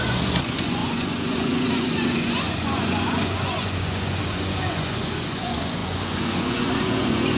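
A motor vehicle's engine running steadily, with a low hum that shifts slightly in pitch, under faint distant voices.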